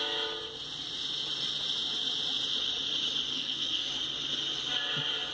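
BNSF freight train rolling past with a steady hiss of wheels on rail as the locomotives give way to boxcars. A locomotive air horn sounds a short chord just after the start and a second, fainter short blast about four and a half seconds in. The sound cuts out for a moment near the end.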